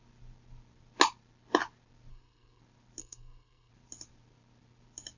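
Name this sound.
computer mouse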